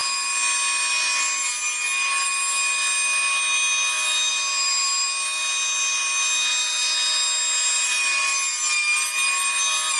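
Electric hand planer, mounted upside down as a benchtop jointer, running at full speed with a steady high whine while a wooden board is fed across its cutter block, shaving the edge with a hissing cut. Near the end the motor is switched off and the whine falls in pitch as it spins down.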